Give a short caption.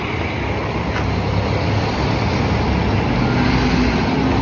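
Scania K360 coach's rear-mounted diesel engine running at low speed while the bus manoeuvres, a steady low drone.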